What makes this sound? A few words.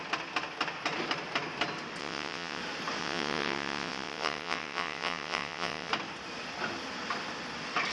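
excavator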